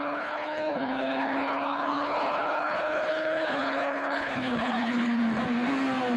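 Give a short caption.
Škoda Fabia S2000 rally car's 2.0-litre four-cylinder engine, revving hard through quick gear changes. The revs drop as it brakes for corners and climb again as it accelerates away.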